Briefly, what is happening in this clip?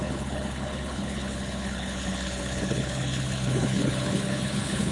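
Diesel engine of a Hitachi hydraulic excavator running steadily.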